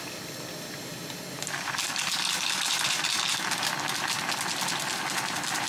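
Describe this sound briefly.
Noodles and water boiling hard in a small saucepan on a gas burner.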